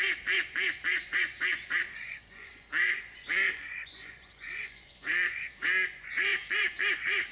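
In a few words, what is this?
duck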